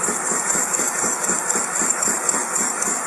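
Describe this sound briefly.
Stew Hart's "Dads & Lads" model single-cylinder horizontal mill engine running steadily, with a rapid, even beat and a steady high hiss over it.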